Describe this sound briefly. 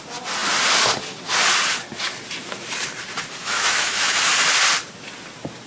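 Rustling and rubbing of hands and a neoprene knee sleeve as the sleeve is pulled up the leg over the knee.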